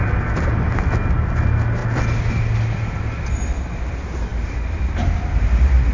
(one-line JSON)
{"title": "Smithfield, Dublin, Ireland", "date": "2011-07-18 12:03:00", "description": "A public square in Dublin, Smithfield, that is supposed to be a quiet space, but is constantly under construction. Teenagers from the are that I have worked with have no memory of this square without the sounds of construction.", "latitude": "53.35", "longitude": "-6.27", "altitude": "21", "timezone": "Europe/Dublin"}